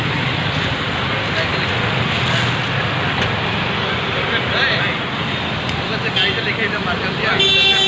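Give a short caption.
The electric soft top of a Porsche 718 Boxster closing, under steady street traffic noise and background voices.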